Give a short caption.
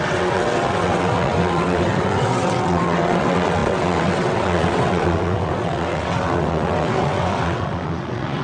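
A pack of stock cars racing around a short oval track, many engines running together in a dense, steady din.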